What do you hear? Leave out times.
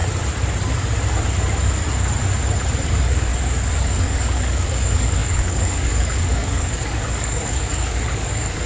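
Steady high-pitched insect drone.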